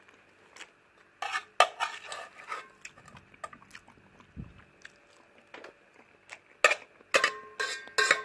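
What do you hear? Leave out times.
Metal spoon scraping and clinking against the inside of a metal pot, scooping up the last of the noodles.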